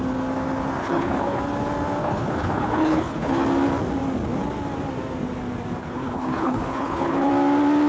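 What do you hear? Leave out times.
Westfield Megabusa's Suzuki Hayabusa inline-four motorcycle engine, heard from the open cockpit, pulling hard and easing off. Its pitch climbs and falls through long stretches, with brief sharp breaks several times at gear changes.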